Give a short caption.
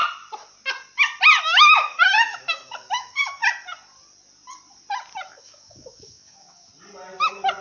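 Young dogs yipping and whining during play, in high-pitched bursts.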